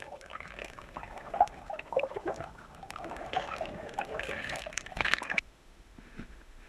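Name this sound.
water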